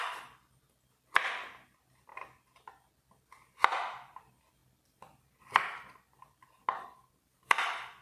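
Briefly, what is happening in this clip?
Kitchen knife cutting a carrot into chunks on a wooden cutting board.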